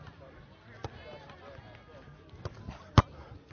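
Background voices on an outdoor court, with one loud, sharp smack of a hand striking a volleyball about three seconds in.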